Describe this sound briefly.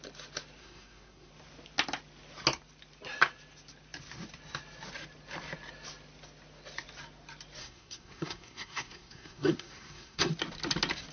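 Irregular sharp metallic clicks, taps and clinks of steel parts being handled while the roll pins and pump lever are worked at the pump end of a vintage Setra pump-up air rifle. A few of the taps are much louder than the rest.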